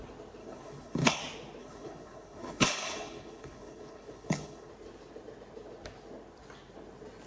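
Kitchen knife cutting a peeled potato into chunks on a cutting board: three sharp knocks against the board, the first two followed by a short scraping hiss, over a faint steady hum.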